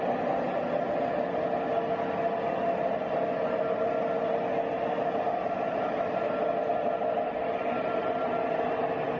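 O gauge three-rail model freight train rolling past: the metal wheels of its double-stack container cars running on the rails in a steady rumble.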